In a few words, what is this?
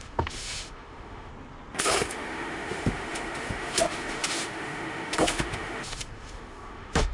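handling noise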